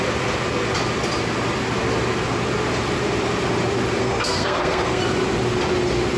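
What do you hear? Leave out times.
Automatic car wash tunnel machinery running steadily: spinning cloth brushes, water spray and motor hum.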